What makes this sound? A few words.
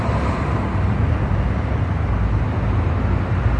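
traffic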